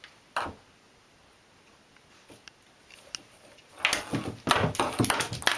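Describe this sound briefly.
Ping-pong ball bouncing and clattering around an empty bathtub as a kitten bats at it. A few scattered taps come first.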